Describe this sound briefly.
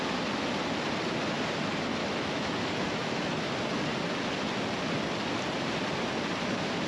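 Flowing water rushing steadily, a loud, even hiss of a stream or drain outflow.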